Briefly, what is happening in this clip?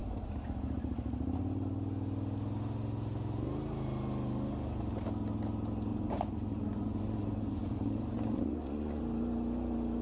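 Off-road vehicle engine running under changing throttle, its pitch rising and falling again and again.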